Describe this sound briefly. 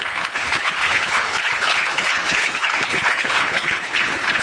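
Audience applauding.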